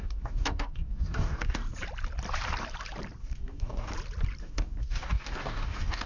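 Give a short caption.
Wind buffeting the microphone with a constant low rumble, over water lapping and splashing against a fishing boat's hull.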